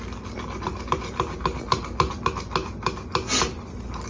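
A spoon stirring cereal and milk in a stemmed wine glass, ticking against the glass in a light, regular run of about four clicks a second that stops about three and a half seconds in.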